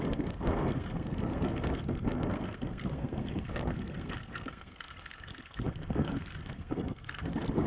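Wind buffeting the microphone over the rolling rumble of a 29er mountain bike's tyres on a rough farm track, with scattered clicks and rattles from the bike. The rumble eases briefly about four and a half seconds in, then picks up again.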